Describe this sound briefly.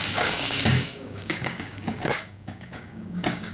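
Felt-tip markers being handled, with sharp clicks and knocks and some rustling.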